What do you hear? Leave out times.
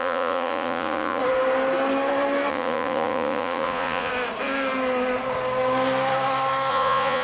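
Rally car engine at high revs, its note dipping briefly a few times as it changes gear.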